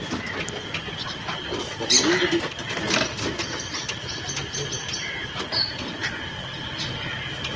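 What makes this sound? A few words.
bird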